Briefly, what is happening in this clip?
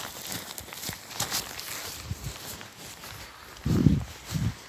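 Bare feet walking on grass, soft swishing steps. A loud low buffeting on the microphone.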